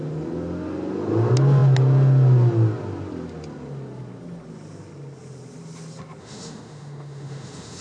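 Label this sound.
car engine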